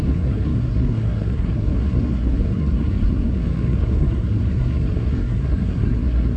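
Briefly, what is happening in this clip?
Airliner cabin noise on approach: a steady low rumble of the jet engines and airflow heard from inside the cabin, with a faint steady engine hum above it.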